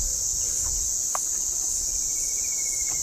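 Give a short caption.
Steady high-pitched drone of insects, with a low rumble underneath.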